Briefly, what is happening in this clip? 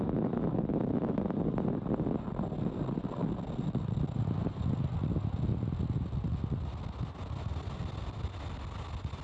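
Falcon 9 rocket in powered ascent, its nine Merlin 1D first-stage engines firing.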